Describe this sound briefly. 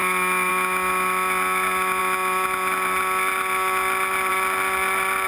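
Remote-control float plane's motor and propeller running in flight, picked up by a camera on the plane: a loud, steady whine of several tones whose pitch dips slightly now and then as the throttle eases and returns.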